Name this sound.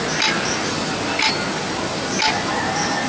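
ticking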